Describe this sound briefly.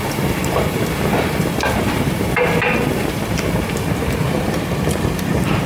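Wood fire burning in an open hearth, a steady low sound with a few crackles and clicks.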